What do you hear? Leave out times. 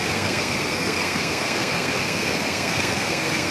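Water of a small waterfall and stream cascading over rock ledges: a steady rushing noise that does not let up.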